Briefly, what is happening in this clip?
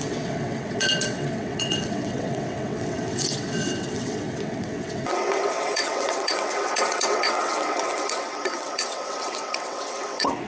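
Small household clinks and taps with drips and plops of water, heard in a few short cuts of quiet room noise.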